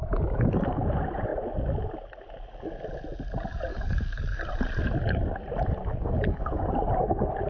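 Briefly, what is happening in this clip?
Muffled water sloshing and bubbling, heard through an underwater camera held just below the surface, coming in irregular surges with scattered sharp knocks and swishes.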